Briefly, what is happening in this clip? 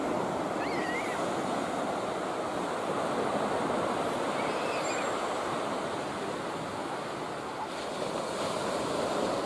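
Surf washing onto a sandy beach.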